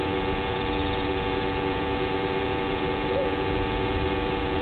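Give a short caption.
Steady electrical hum made of several held tones over a low hiss.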